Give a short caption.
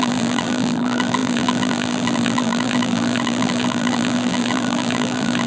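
60-watt LaserPro CO2 laser engraver raster-engraving glass: a fast, even mechanical rattle from the head running back and forth, over a steady hum.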